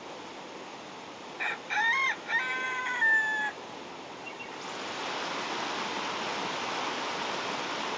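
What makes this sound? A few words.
rain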